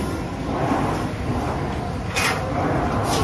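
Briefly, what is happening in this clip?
Irregular clinking and clattering of small hard objects being handled and set down on a counter.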